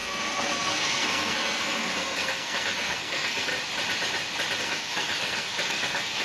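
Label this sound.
freight train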